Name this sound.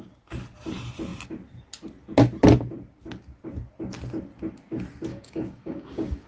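throat clearing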